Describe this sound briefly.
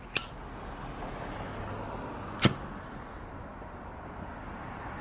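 A metal flip-top lighter gives three sharp metallic clicks, the first with a brief ringing clink, as it is opened and struck to light a cigarette.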